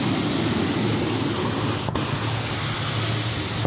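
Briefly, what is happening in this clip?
Compressed-air spray gun hissing as it sprays paint onto steel wheelbarrow parts, broken by several short pauses.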